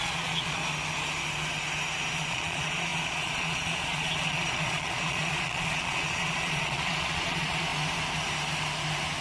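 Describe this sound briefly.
Jet airliner noise on the apron: a steady high whine over a constant low hum.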